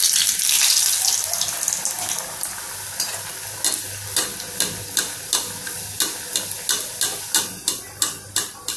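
A stuffed kothimbir vadi roll slid into hot oil: a loud burst of sizzling that settles into steady deep-frying. From about four seconds in, a slotted steel spoon ladling oil over the vadi clicks against the steel pan, two or three times a second.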